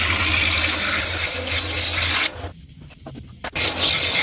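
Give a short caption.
DeWalt scroll saw running, its blade cutting through a wooden sheet.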